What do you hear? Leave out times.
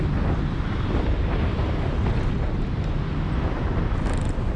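Steady wind rush over the microphone of a camera riding on a moving Yamaha Aerox motor scooter, with low road and engine rumble underneath.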